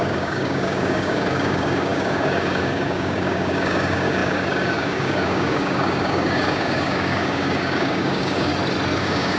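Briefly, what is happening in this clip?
Borewell drilling rig and its ELGi PG 1200S-330 air compressor running at a steady, loud engine note.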